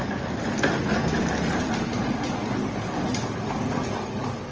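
Hard plastic wheels of a Little Tikes Cozy Coupe ride-on toy car rolling across a flake-coated garage floor: a steady low rumble with a few faint clicks.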